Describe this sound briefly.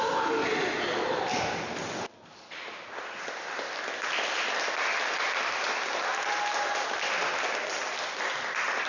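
Audience applauding and cheering, with a few whoops.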